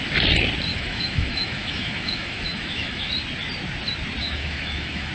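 A brief loud whoosh of wings about half a second in. Then a small bird repeats a short high call about three times a second.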